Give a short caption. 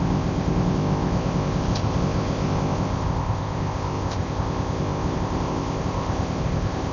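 600 hp Cummins diesel of a Kenworth K200 truck running under way, heard from inside the cab while being shifted through an 18-speed Road Ranger gearbox.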